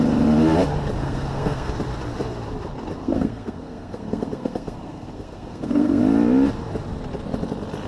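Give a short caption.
Off-road enduro motorcycle engine revving in repeated bursts of throttle, its pitch rising and falling with each burst. There are quieter off-throttle stretches in between.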